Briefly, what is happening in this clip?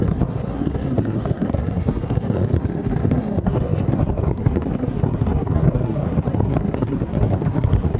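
Storm wind buffeting the microphone while rain and hail come down on the ground and tents.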